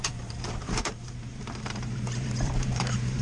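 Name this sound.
motorhome engine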